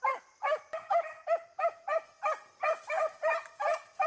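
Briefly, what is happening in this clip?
Beagles baying on a rabbit's scent line.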